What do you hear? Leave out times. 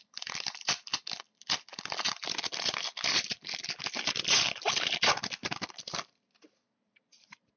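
A hockey card pack wrapper being torn open and crinkled.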